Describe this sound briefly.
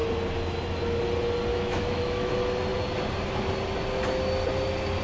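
Nankai 9000 series electric train, rebuilt with VVVF inverter control, heard from inside the car as it runs: a low rumble with a whine from the traction motors that climbs slowly and steadily in pitch as the train gathers speed. A few short clicks from the wheels on the track come through.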